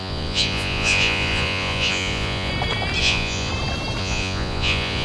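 Brahminy kites calling faintly: several high-pitched calls, each rising sharply and then sliding down.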